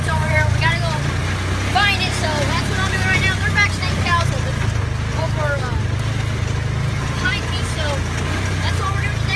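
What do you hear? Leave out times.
Engine of a Polaris off-road vehicle running steadily while driving over a field, with indistinct voice sounds over it.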